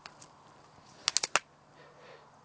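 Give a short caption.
A quick run of four sharp clicks from the leg-angle locks of a 3 Legged Thing Jay travel tripod as a splayed leg is swung back toward its normal angle, after one faint click.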